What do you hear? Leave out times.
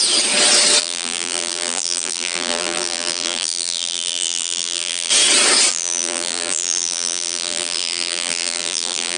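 Tile palletizing line machinery running.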